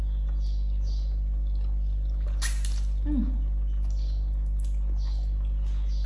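A person eating noodles: soft chewing and slurping noises, with one sharp click, likely a utensil, about two and a half seconds in and a brief falling vocal sound just after. A steady low hum lies under it all.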